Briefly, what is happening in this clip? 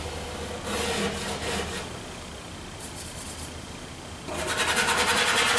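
Paintbrush scrubbing oil paint onto canvas in several bursts of quick back-and-forth strokes.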